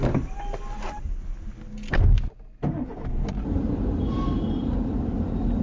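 Car door handle clicking and the door opening, then a heavy thud about two seconds in. After a short break, steady engine and road noise inside a moving car's cabin.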